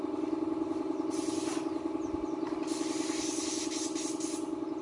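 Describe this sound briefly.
Compressed-air paint spray gun hissing in repeated bursts as the trigger is pulled and released, over a steady motor hum.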